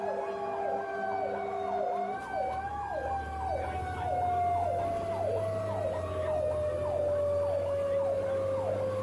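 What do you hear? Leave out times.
Fire truck sirens heard from inside the cab.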